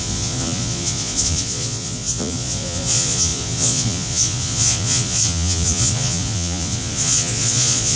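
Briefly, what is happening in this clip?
Oil sizzling and crackling in a nonstick pan as batter-coated bread pakoras shallow-fry.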